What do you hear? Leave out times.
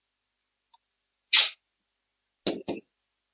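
A man's brief breath and throat sounds at a close headset microphone.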